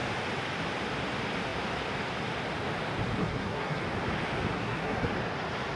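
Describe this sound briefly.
Ocean surf breaking: a steady rush of waves and white water.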